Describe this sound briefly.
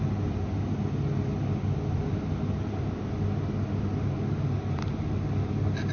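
A metal spoon stirring dry, crumbly grain in an aluminium pot, with a few light clinks of the spoon against the pot.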